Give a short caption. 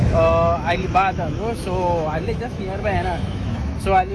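A man talking, over the low rumble of road traffic passing close by, including a truck and motorcycles.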